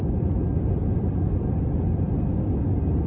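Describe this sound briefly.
Steady cabin roar of an Airbus A320-family jet airliner climbing after take-off, engine and airflow noise heard from a seat over the wing, heavy and low.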